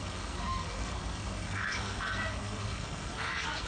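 Domestic ducks and geese calling in two short clusters of calls, about two seconds in and again near the end, over the steady patter of a water spray falling on the pond.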